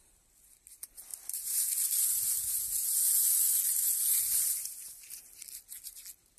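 Dry, brittle mustard stalks and seed pods rustling and crackling as a hand pushes through and rubs them, starting about one and a half seconds in, loudest in the middle and dying away near the end. The plants have dried out with empty pods, the crop ruined by too much rain.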